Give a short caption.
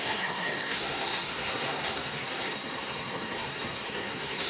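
Sawmill band saw resawing thin boards, driven by a diesel engine running steadily underneath.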